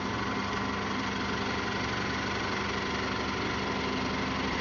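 Hafco 1 hp benchtop drill press running steadily under load, its bit boring into a block of wood: an even motor and belt drone with a steady hum over the noise of the cutting.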